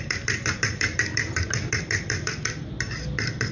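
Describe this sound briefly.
A fork beating raw eggs on a plate.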